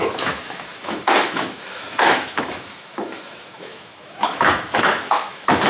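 Table tennis ball clicks: a couple of separate clicks in the first seconds, then a quick run of bat hits and table bounces from a rally, starting about four and a half seconds in.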